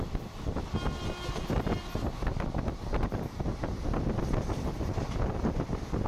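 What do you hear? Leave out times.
Wind buffeting the microphone from the open door of a fast-moving train, over the low noise of the train running on the rails.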